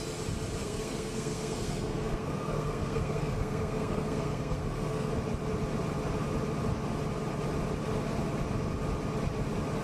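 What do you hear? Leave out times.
Air compressors running in a compressor room: a steady machine hum with several held tones.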